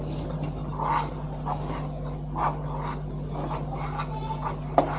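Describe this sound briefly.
Wire whisk beating a thick milk-powder mixture in a steel saucepan: scraping and rubbing with irregular sharp clicks as the whisk strikes the pan.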